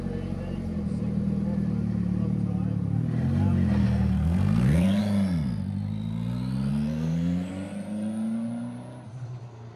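Formula 4 single-seater race car engine idling, revved once about four and a half seconds in, then pulling away with its pitch climbing steadily as it accelerates, fading near the end.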